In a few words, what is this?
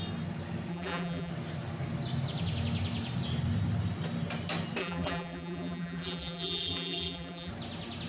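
horn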